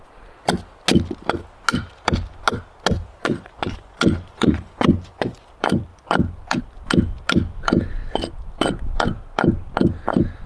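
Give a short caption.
Small hatchet with a 0.6 kg head (Hultafors Agdor) chopping into a stick of wood stood upright on a log.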